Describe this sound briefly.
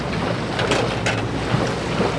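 Wind buffeting the microphone and water rushing past the hull of a boat under way.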